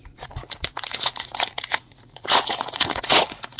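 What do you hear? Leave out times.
Foil wrapper of a trading-card pack crinkling and tearing as it is ripped open.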